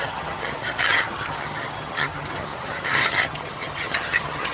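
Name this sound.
dog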